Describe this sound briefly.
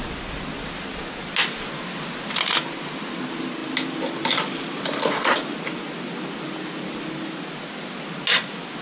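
Scattered sharp clicks and light knocks, about a dozen at irregular intervals.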